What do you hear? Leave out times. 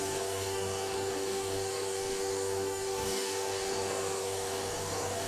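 Format4 profit H22 CNC machining centre running, a steady whine over a low hum and a broad hiss.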